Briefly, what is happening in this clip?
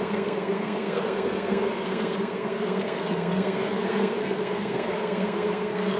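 Honeybee colony buzzing inside a top bar hive: a steady drone of many wingbeats.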